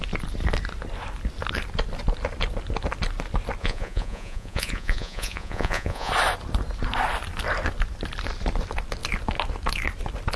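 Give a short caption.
Close-up mouth sounds of a person biting into and chewing a soft glazed ice-cream cake: many small wet clicks and smacks, with a few softer swells of chewing noise.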